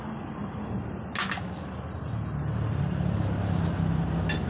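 A motor vehicle engine running steadily, growing louder about two seconds in, with two sharp clicks, one near the start and one near the end.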